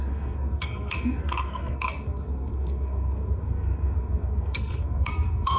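Metal spoon clinking against a ceramic mug as food is scooped out: about four light ringing clinks in the first two seconds, then a quiet stretch, then another group of about four near the end.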